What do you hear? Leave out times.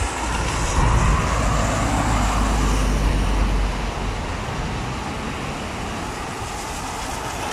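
Cars and vans passing one after another on a wet road, tyres hissing through the water over a low engine rumble. Each pass swells and fades, four in all.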